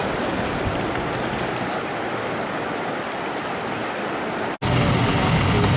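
Steady rushing of a swollen, muddy river in flood. About four and a half seconds in it cuts abruptly to a louder, deeper rumble of traffic for under two seconds, then cuts again to a quieter steady hiss.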